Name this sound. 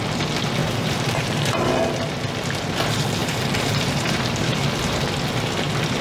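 frying oil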